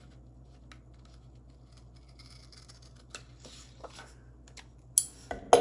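Small scissors snipping paper in a few faint, short cuts. Near the end come a couple of sharp, louder knocks as the page is set down on a wooden table.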